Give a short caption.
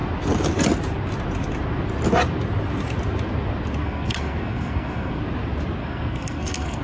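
Scattered sharp clicks and light clinks of small hard toys being picked up, turned over and set down, about a dozen at irregular intervals, over a steady low background noise.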